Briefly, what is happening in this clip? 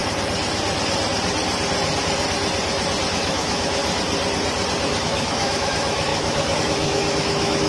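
Sun-1325B CNC router's spindle running and its bit cutting a relief carving into an MDF board: a steady mechanical whine over the noise of the cut.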